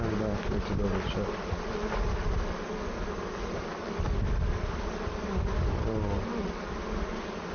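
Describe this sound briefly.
Honey bees buzzing around an open hive: a steady, many-voiced hum.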